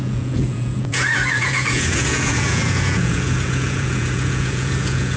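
Ram pickup truck engine starting: it cranks about a second in, catches at about two seconds, then settles into a steady idle.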